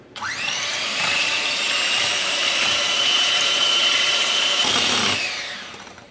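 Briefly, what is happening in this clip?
Electric hand mixer whipping fresh cream and sugar in a glass bowl.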